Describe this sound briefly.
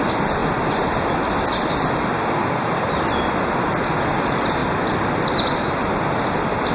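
Many small birds chirping and twittering throughout, over a steady even background hiss.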